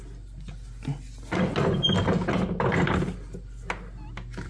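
Handling knocks and scrapes as a polycarbonate ball is pressed and shifted between the foam-padded wooden jaws of a bench vise: a cluster of clunks about one and a half seconds in, then a few light taps.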